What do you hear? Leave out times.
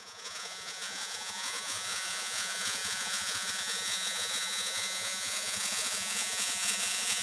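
Electric drive motor and drivetrain of an R/C Scania truck spinning its wheels up after a few clicks.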